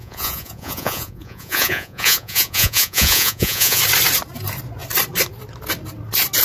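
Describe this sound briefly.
Wooden plank being smoothed by hand: repeated rubbing and scraping strokes across the wood, in uneven runs with short pauses, taking off the excess until the board is smooth.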